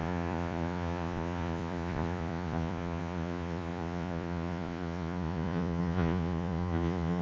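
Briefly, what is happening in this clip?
Electric streetcar running on street rails over city traffic noise.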